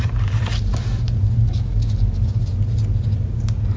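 Hands handling cardstock: faint rustling and a few small ticks as twine is pressed down under a strip of tape on the back of a card, over a steady low hum.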